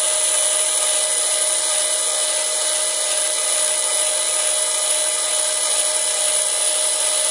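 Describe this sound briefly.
Electric gear motor of a homemade remote-controlled winch spinning its PVC cord spool.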